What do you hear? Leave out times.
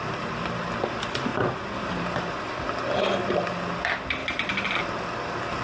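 Corn and butter heating in an enamelled cast-iron pot beside a pot of water coming to the boil, a steady low sizzle under it, while salt and pepper go in.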